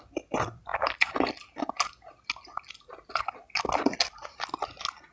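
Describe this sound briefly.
Close-miked chewing of fried food and rice, a man's mouth working steadily with irregular crunches and wet clicks.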